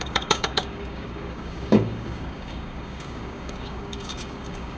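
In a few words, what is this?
glass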